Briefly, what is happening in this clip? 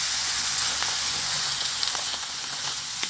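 Hydrous borax sizzling and crackling in a metal pan on the fire as its water cooks off.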